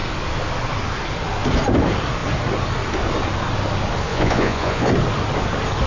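Steady splashing of water from a stone courtyard fountain, with two brief thuds about one and a half and four and a half seconds in.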